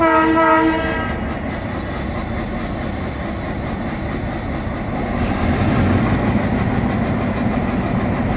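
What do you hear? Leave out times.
Diesel locomotive engine running and throttling up as the train gets moving.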